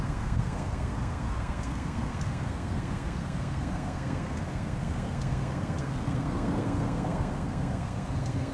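Steady low outdoor rumble, with a few faint, short high ticks scattered through it. A thin, steady high whistle comes in near the end.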